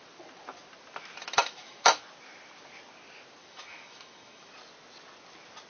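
A run of small clicks and knocks, ending in two sharp knocks about half a second apart around two seconds in, then only faint ticks.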